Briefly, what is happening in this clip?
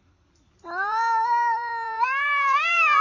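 Domestic cat yowling.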